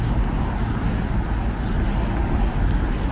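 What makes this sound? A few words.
traffic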